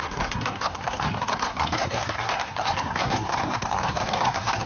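Hooves of a tight group of Camargue horses clip-clopping on an asphalt road, many hoofbeats overlapping in a dense, irregular clatter.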